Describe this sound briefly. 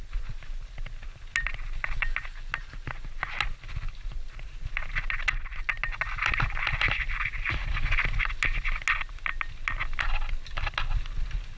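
Mountain bike ridden fast down a forest trail: tyres crunching over dry leaves and stones, with frequent sharp knocks and rattles as the bike hits rocks and roots, and a steady wind rumble on the microphone.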